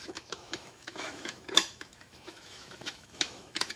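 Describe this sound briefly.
Irregular clicks and light knocks of a motorcycle headlamp assembly and its chrome trim ring being handled and worked into place, the parts resisting.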